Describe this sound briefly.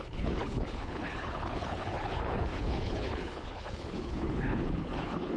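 Wind rushing over the microphone with low buffeting, over the continuous hiss and scrape of a Burton Custom X snowboard sliding and carving on snow during a run.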